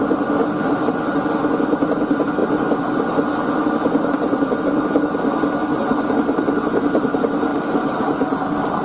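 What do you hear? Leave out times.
Milling machine running.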